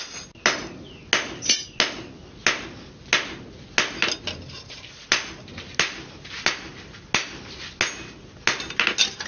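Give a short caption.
Hand hammer striking the red-hot edge of a leaf-spring steel cleaver blade on a round metal post anvil.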